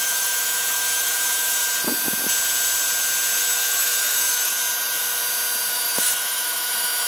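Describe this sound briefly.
DeWalt router spindle running at speed with a steady high whine.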